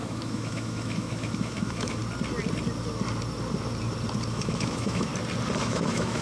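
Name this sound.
horse hooves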